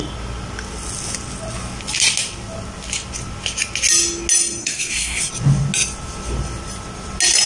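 Metal knife cutting through a soft cake and scraping against a steel plate, in short scrapes and clicks, with the loudest cluster near the end.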